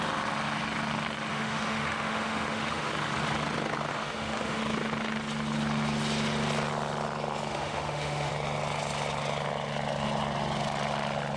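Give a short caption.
MBB/Kawasaki BK 117 twin-turbine helicopter lifting off from a low hover and climbing away. A fast, even rotor beat runs under a steady engine hum and rushing rotor-wash noise, holding at much the same loudness throughout.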